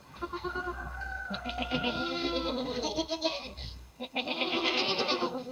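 Goat bleating: two long, quavering calls, the second starting a little past four seconds in.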